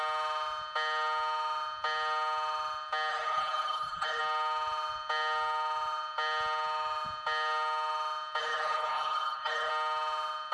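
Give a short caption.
Level crossing warning bell ringing.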